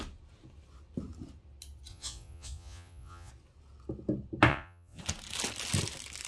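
Plastic packaging being handled: scattered light knocks and rustles, a sharp crackle about four seconds in, then steady crinkling of the plastic wrapping as a wrapped strip of glitter tubes is pulled out of a cardboard box.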